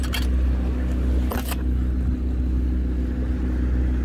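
Steady low mechanical hum, like an idling engine, with a few sharp clicks; the loudest click comes about one and a half seconds in.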